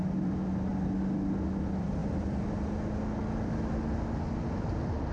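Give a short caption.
Car engine pulling steadily around a racetrack at moderate speed.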